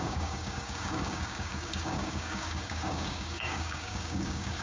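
Yogurt-marinated chicken in herb paste sizzling in hot oil with onions in a frying pan as it is stirred with a spatula. There are a few light scrapes and one sharp click about three and a half seconds in.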